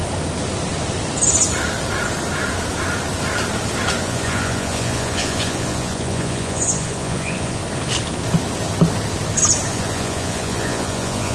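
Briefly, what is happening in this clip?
A few faint, irregular taps from a pileated woodpecker pecking at a log for grubs.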